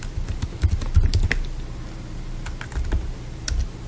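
Typing on a computer keyboard: irregular clusters of key clicks, with a busy run in the first second and a half and another about three seconds in.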